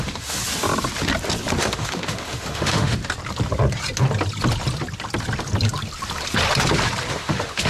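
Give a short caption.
Water sloshing and slapping against plastic kayak hulls, with irregular bumps and knocks as an overturned kayak is gripped and pulled alongside another kayak.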